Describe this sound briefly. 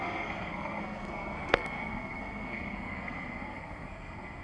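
Military helicopter flying aerobatic manoeuvres.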